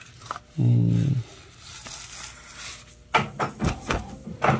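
A short hummed 'mm' about a second in, then a run of quick taps and rustles from a little after three seconds as a powder-covered DTF transfer film is tapped to shake off the excess powder.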